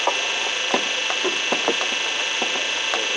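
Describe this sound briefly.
Canoe paddling on calm water: faint, scattered paddle strokes and light knocks against the hull under a constant high-pitched whine.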